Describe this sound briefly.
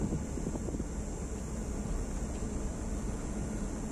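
Car engine and road noise heard inside the cabin while driving, a steady low rumble.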